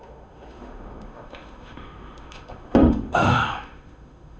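A man sips and swallows from a glass mug, faintly. About three seconds in there is a sudden low thump, followed by a brief, louder breathy sound.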